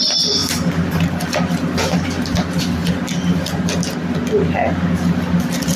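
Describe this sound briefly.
Tarot cards being handled, shuffled and drawn by hand: a run of soft, irregular clicks and patters over a steady low hum.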